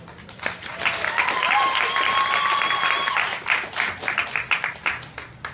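Small audience clapping and applauding, with one long held high-pitched note from a listener, a whistle or cheer, over the middle of the applause. The clapping starts under half a second in and thins out near the end.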